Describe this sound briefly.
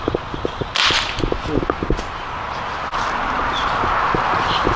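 Air rifle fired at an iguana.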